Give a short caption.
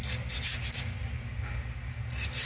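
Kitchen knife slicing strawberries held in a gloved hand.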